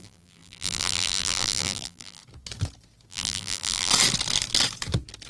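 Cellophane wrapper of a Prizm football cello pack being torn open and crinkled: two main bursts of crackly rustling, about half a second in and about three and a half seconds in.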